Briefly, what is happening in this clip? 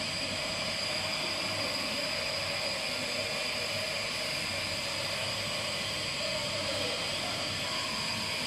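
CNC lathe running through a turning pass, spindle at about 1200 rpm with the tool feeding along the workpiece: a steady machine hum and whine with a high steady tone.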